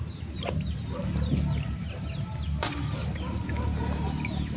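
Short bird chirps repeating over a low rumble, with one sharp click a little before three seconds in.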